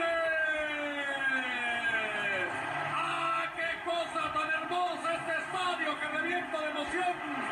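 Football TV broadcast audio heard off the set: a long falling tone over the first two to three seconds, then a man's voice talking.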